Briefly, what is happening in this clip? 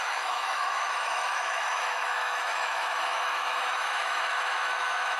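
Electric heat gun blowing steadily over a wet resin pour, a constant rush of air from its fan with a faint steady whine.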